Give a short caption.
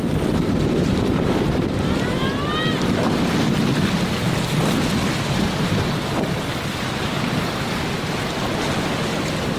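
Mercury outboard on a Boston Whaler center-console running through rough inlet water, with hull spray and waves splashing and wind buffeting the microphone.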